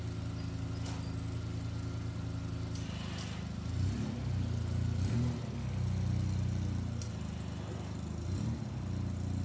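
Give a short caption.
Polaris Sportsman 600 ATV engine running while plowing snow, its pitch stepping up and down several times as the throttle changes.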